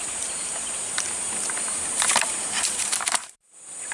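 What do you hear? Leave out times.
Steady high-pitched drone of insects.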